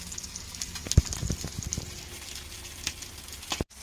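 Masala-coated fish frying on a flat griddle: a low sizzle with scattered crackles, and one sharp knock of the metal spatula on the pan about half a second in.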